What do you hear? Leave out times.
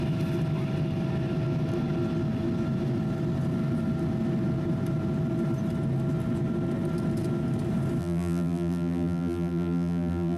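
Steady in-cabin drone of a Boeing 777-200ER climbing after takeoff, heard by the wing: a deep, even rush of engine and airflow noise with a thin steady whine from the engines above it.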